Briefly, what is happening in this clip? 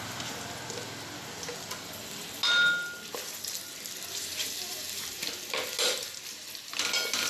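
Sliced onions sizzling quietly in hot oil in a steel pot as a wooden spatula stirs them. A few sharp knocks of the spatula on the pot make the steel ring.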